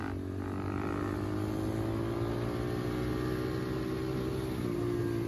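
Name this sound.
dirt bike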